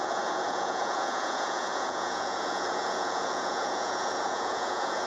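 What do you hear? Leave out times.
Cockpit noise of a Cirrus SR22 single-engine plane: the six-cylinder piston engine and propeller running steadily under rushing air.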